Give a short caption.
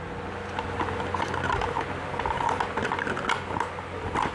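Plastic parts of a green hand-cranked juicer clicking and clacking as they are handled and fitted together.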